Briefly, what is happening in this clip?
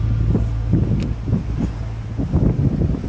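Wind buffeting the camera microphone in uneven low rumbling gusts.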